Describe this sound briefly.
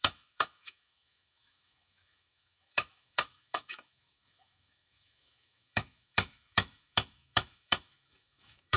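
A metal tool striking inside a bamboo tube to knock out its inner node walls.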